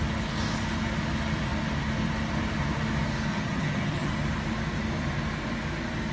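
Steady hum and hiss of a running fan, with a low steady tone under it.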